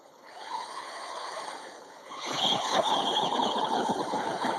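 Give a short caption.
Radio-controlled monster trucks driving through a shallow creek.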